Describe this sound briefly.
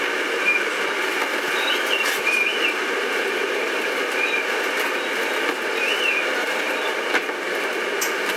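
Interior noise of a moving bus: a steady running drone with loose fittings rattling and clicking, and short high squeaks here and there.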